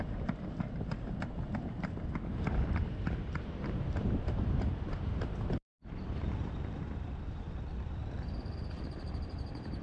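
Suitcase wheels rumbling over a paved sidewalk, clicking about four times a second over the joints. After a break, road traffic passes, and a cicada's high pulsing buzz starts near the end.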